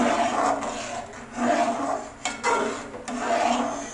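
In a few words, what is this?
spatula scraping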